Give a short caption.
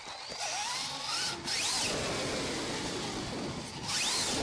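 Brushless electric RC truck's motor and drivetrain whining as it drives over concrete, with tyre noise. The pitch rises with each burst of throttle.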